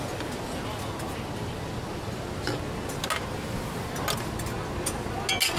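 Sharp clinks of metal spoons and ladles against stainless-steel bowls, a few scattered ones and then a quick cluster of the loudest near the end, over a steady background din.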